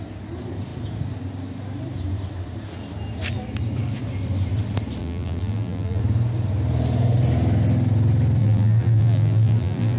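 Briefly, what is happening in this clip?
Outdoor background sound: faint voices and bird chirps with scattered clicks.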